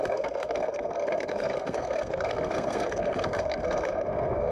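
Mountain bike rolling fast down rough dirt ground, heard from a camera mounted on the front fork: a steady rushing noise of tyre and wind, with rapid clatters and knocks as the bike and its air suspension fork bounce over bumps.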